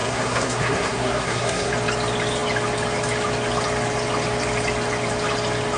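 Water in a turtle tank trickling and dripping steadily over a constant low hum.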